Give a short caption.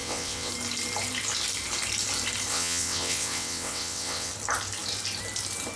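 A sondesh-stuffed maida puri frying in hot ghee in a steel kadai.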